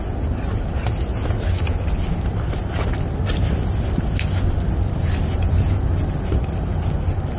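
Light footsteps crunching in snow over a low steady rumble, with a sharp click about four seconds in.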